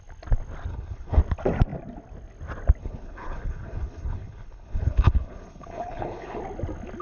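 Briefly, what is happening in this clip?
Muffled water movement heard through a GoPro's waterproof housing held underwater, with irregular knocks and clicks. A faint steady high tone runs underneath.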